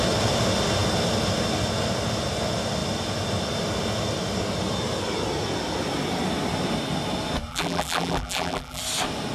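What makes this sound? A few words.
vacuum cleaner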